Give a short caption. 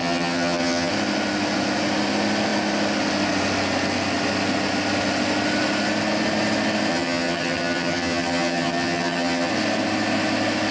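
Claas Xerion tractor's diesel engine running under load as it pulls a rear-mounted tillage implement through ploughed soil.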